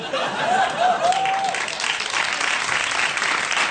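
Studio audience applauding after a joke, the clapping swelling about one and a half seconds in, with a brief voice calling out from the crowd just before.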